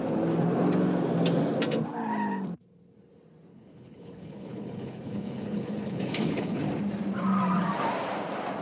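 Car engines running hard with tyres squealing as a sedan swerves through a bend. After a sudden cut, a pickup truck's engine grows steadily louder as the truck approaches.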